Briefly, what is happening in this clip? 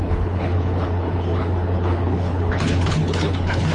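A freshly bathed Pomeranian scrambling and rubbing itself on a towel and dog bed, with claws clicking and scuffing on a hardwood floor.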